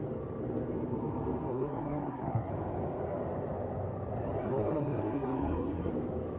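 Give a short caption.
HG-P408 radio-controlled Humvee model running steadily while it pushes snow with its front plow blade.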